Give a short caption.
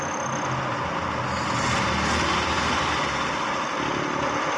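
Carbureted car engine running at idle after a carburetor cleaning, new spark plug and fuel filter, which the mechanic says have given it a good idle again in place of the earlier misfire.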